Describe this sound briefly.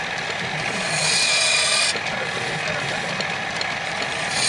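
Wood lathe running with a steady hum while a hand-held turning tool hollows out the inside of a small spinning wooden bowl. Four cutting passes come through as bursts of scraping hiss.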